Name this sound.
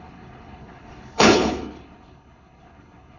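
pistol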